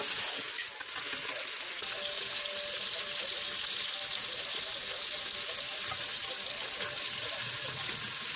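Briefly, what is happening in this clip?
Beef short ribs searing in hot oil in an electric cooker's pot, a steady sizzle, with a few sharp clicks as metal tongs turn the meat.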